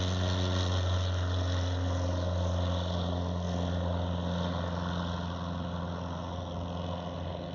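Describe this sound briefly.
Light high-wing propeller plane's piston engine at takeoff power as it rolls down the runway and climbs away.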